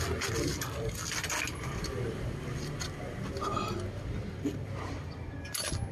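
Metal hand tools and sockets clinking and clicking in scattered sharp strikes as sockets are handled on their rail beside a car's front hub, the loudest click near the end.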